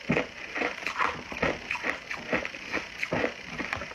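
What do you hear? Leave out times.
Close-miked crunching of hard clear ice being bitten and chewed, a fast irregular run of sharp cracks and crunches with no pause.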